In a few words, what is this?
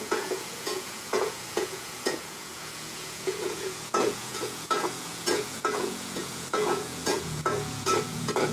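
stir-frying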